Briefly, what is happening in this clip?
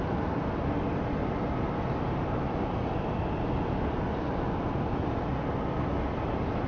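Electroacoustic composition: a thick, steady low rumble without a clear pitch, much like massed engine or traffic noise.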